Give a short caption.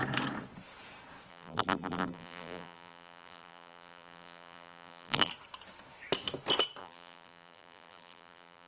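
Metal threaded pipe fittings being handled and screwed together by hand on a plastic tank: irregular clinks, taps and scraping.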